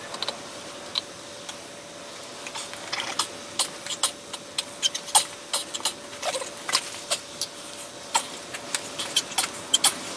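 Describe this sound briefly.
Irregular small clicks, taps and knocks of metal and rubber parts as a motorcycle carburetor is worked by hand onto the engine's rubber intake insulators.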